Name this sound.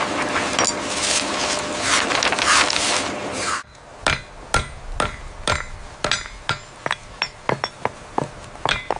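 hammer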